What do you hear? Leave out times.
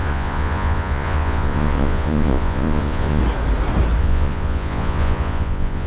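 Wind buffeting a GoPro's microphone on a moving bicycle, over steady city traffic noise, with a couple of sharp clicks.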